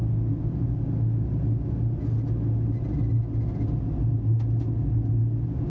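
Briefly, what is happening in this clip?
Rally car engine heard from inside the cockpit at full effort.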